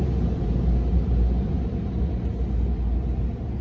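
Steady low rumble of a car heard from inside its cabin as it rolls slowly forward.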